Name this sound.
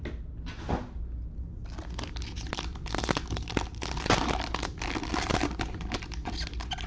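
plastic wrapper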